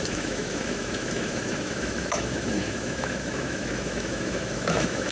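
Pan of water at a rolling boil, bubbling steadily. There is one sharp click near the middle and a couple of knocks near the end.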